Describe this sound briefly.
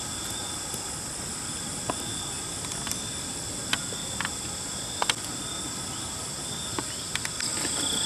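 Insects calling steadily in a constant high, shrill chorus.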